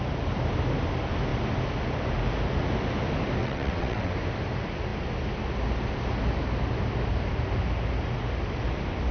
同安渡頭, Kinmen County - Small pier
Small pier, Chicken sounds, Sound of the waves
Zoom H2n MS+XY